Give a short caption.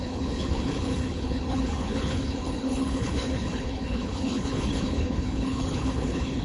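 Covered hopper cars of a Union Pacific grain train rolling past at close range: a loud, steady noise of wheels on rail.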